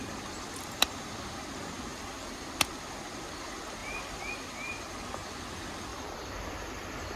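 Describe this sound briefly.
Three sharp, clicking strikes of stone on quartzite being knapped.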